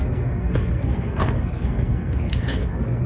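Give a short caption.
Soft clicks and taps of hands handling flatbread and a wooden spoon on a ceramic plate, over a steady low hum.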